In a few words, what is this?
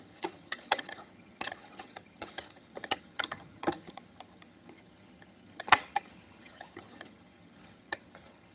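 sewing machine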